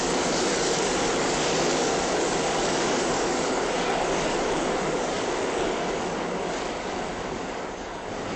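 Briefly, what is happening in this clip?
R62A subway train pulling out of the station: the running noise of wheels on rail builds as the cars pass.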